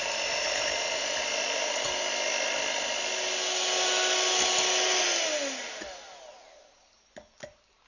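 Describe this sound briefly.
Electric hand mixer whipping cream.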